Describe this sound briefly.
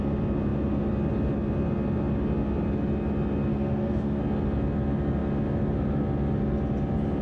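Cabin noise of an Airbus A320-family twin-jet airliner in the climb after takeoff: the engines and airflow, heard from inside the cabin, make a constant loud drone with several steady hum tones in it.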